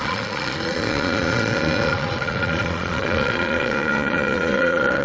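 Small child's motorbike engine running, its pitch rising and falling a few times as the throttle opens and eases off.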